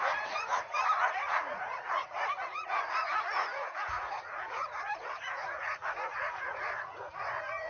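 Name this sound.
dog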